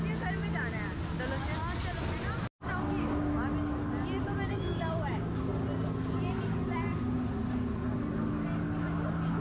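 Fairground crowd noise at night: many people talking and calling over a steady low mechanical hum from the rides and their machinery. A brief, sudden dropout to silence comes about two and a half seconds in.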